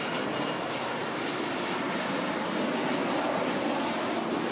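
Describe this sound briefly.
Twin-engine jet airliner on landing approach, gear down.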